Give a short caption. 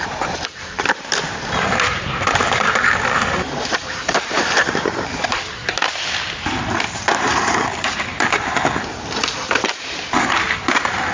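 Skateboards rolling on concrete, with repeated sharp tail pops and board slaps as flatground tricks are tried and landed.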